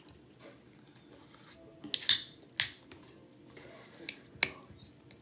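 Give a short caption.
Aluminium drink can of sparkling water being worked open.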